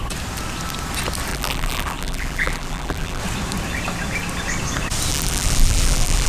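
Poultry calling on and off in the background. Near the end comes rustling and handling noise as a crispy breaded fried chicken leg is broken open.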